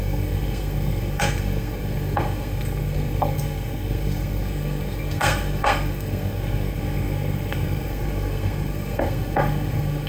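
A metal spoon stirring butter and spice paste in a ceramic bowl of thick porridge, clinking lightly against the bowl now and then: about eight short clinks, the loudest a close pair about five and a half seconds in, over a faint low hum.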